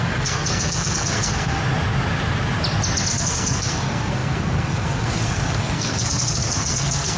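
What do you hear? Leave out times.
Forest ambience.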